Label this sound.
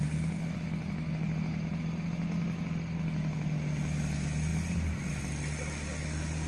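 engine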